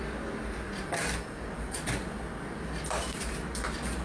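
A few sharp knocks and clicks of a spoon and wire whisk against a plastic mixing bowl and a margarine tub as margarine is scooped out. The loudest knock comes about a second in, another about three seconds in.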